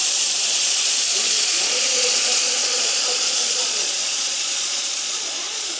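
Water poured into a hot iron kadai of fried chopped bitter orange, hissing and sizzling steadily as it hits the hot oil, slowly easing off toward the end.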